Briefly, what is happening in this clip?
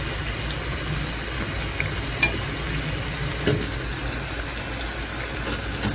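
Battered eggplant strips deep-frying in hot oil: a steady sizzle with small crackles and pops.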